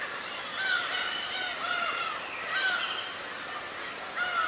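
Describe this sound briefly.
A flock of gulls calling: many short arched calls overlapping one another, several birds at once, throughout.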